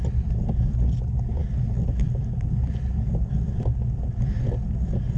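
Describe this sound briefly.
Steady low wind rumble on a bicycle-mounted camera's microphone, mixed with tyre noise on wet tarmac and small scattered clicks.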